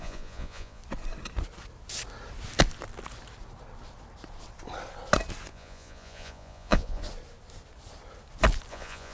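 Steel pickaxe blade chopping into hard soil and roots, a series of sharp strikes every second or two with lighter knocks and scrapes between.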